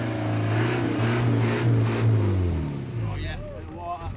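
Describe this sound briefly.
Land Rover Defender's 200Tdi 2.5-litre four-cylinder turbodiesel revving hard.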